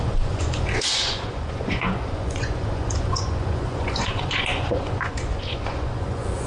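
Small handling noises from a person moving about a small room: scattered light clicks and taps, a sharper knock about half a second in and a short hiss about a second in, over a steady low hum.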